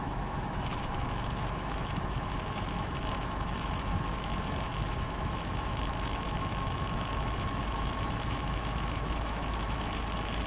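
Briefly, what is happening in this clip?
Motorcycle engine running steadily while riding, over a constant rush of noise, with a faint whine that drifts slightly in pitch.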